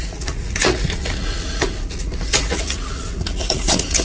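A trading card being handled and slid into a clear plastic sleeve: soft scattered ticks and rustles, one sharper tick about a second in and a cluster of them near the end.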